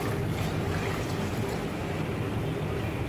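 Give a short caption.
Coconut milk being poured into a hot pan of cooked mung dal and melted jaggery.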